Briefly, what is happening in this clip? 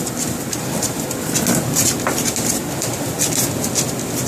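A small dog's toenails clicking and tapping irregularly on a laminate floor as she walks around, faint, with a few louder clicks.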